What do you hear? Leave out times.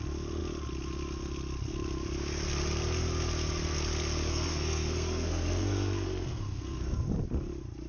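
Small four-stroke single-cylinder trail bike engine running while being ridden over rough grass.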